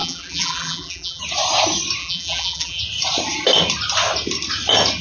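Bare hands rubbing atta flour and oil together in a stainless steel bowl: irregular soft rustling and scraping of fingers through the flour against the metal, with two sharper clicks near the end.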